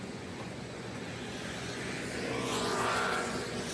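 A road vehicle passing by over a steady background hiss, its sound swelling to its loudest about three seconds in and then fading.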